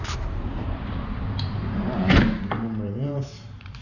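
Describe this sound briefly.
A steady low rumble throughout, with metallic clicks of keys and door lock hardware being worked.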